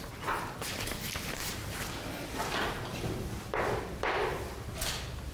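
Several short scrapes and knocks, about six of them, from sheets of paper being handled and chalk striking a blackboard, over a steady low hum in the room.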